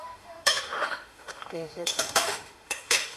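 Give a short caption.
Metal spoon and fork clinking and scraping against plates of noodles, with a series of sharp clinks as the dishes are knocked and moved on the table.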